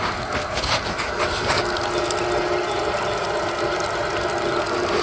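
Rapid Rain hose-reel traveler irrigator with water running through its turbine drive: a steady whir with a few faint clicks from the gears. The drive is turning under water pressure.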